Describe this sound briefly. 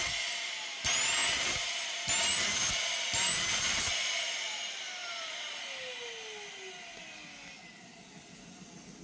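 Small Tesla turbine driven by about ten short blasts of steam through a solenoid valve. Each blast is a loud hiss while the rotor's whine climbs sharply in pitch, and between blasts the whine slides down as the rotor coasts.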